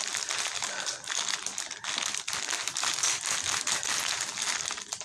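Orange plastic poly mailer bag crinkling and crackling irregularly as it is handled and turned over on a table.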